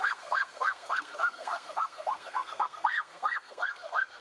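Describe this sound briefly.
Animal calling.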